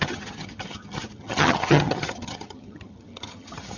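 Packaging being handled: kraft paper bags and plastic wrapping rustling and crinkling in an irregular run, loudest about halfway through, as a paper meal bag is pulled open.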